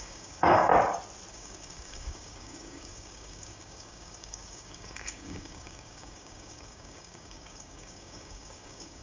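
Egg-and-potato mixture sizzling faintly in a frying pan while a spoon spreads it, with one sharp knock about half a second in.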